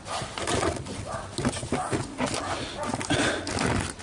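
Scattered handling noises: light knocks, rustles and a few sharp clicks as a plastic wiring plug and its wires are handled and put down on a work surface.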